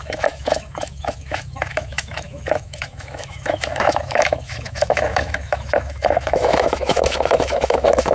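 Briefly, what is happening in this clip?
A stiff brush scrubbing the ribbed plastic pulsator of a washing machine in quick, rapid strokes, after a few scattered knocks of plastic parts being handled.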